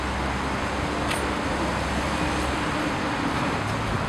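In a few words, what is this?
rake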